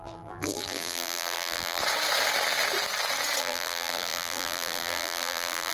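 Cubed potatoes dropped into hot mustard oil in a karahi, starting to sizzle suddenly under half a second in and then frying with a steady hiss.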